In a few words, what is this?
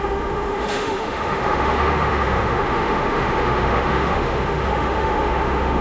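truck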